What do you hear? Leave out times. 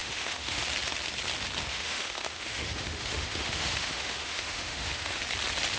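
Rain and wind beating on a tent, heard from inside: a steady hiss of rain on the fabric, with low rumbling gusts that swell and ease several times.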